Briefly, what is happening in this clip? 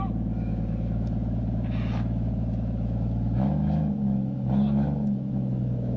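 A car engine revs repeatedly in rising and falling pulls while the car tows a stuck pickup truck off wet grass on a strap.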